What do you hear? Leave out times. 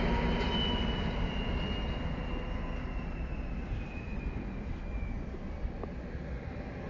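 ČD class 754 'Brejlovec' diesel-electric locomotive running light past.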